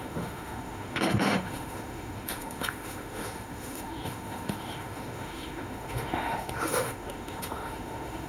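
Close-miked mukbang eating sounds: a person chewing rice and chicken curry eaten by hand. There are two loud, sharp mouth noises in quick succession about a second in, scattered small clicks, and a softer cluster of mouth sounds around seven seconds.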